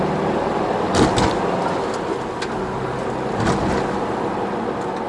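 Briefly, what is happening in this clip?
Steady road and engine noise inside a moving car's cabin.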